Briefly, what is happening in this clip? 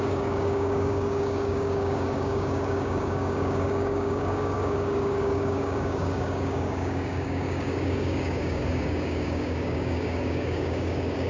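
Tractor-driven wheat thresher running steadily while wheat is fed in: a loud, continuous mechanical drone with a constant low hum.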